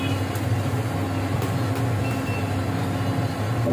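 Steady low rumble of background noise, with a few sharp taps of a kitchen knife striking the steel counter as it cuts through a stack of sandwiches.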